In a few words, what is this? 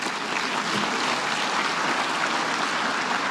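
applause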